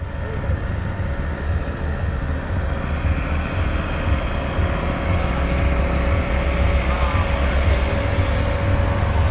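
Steady low rumble of a running vehicle, with a faint steady hum over it.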